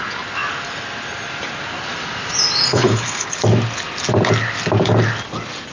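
Spoon mixing chili paste in a clay bowl: a run of five or so scraping, knocking strokes about half a second apart, starting about two and a half seconds in and ending with a sharp click.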